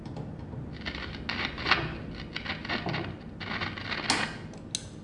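Rustling and scraping of things being handled on a workbench, a quick irregular run of noises, then two sharp clicks near the end.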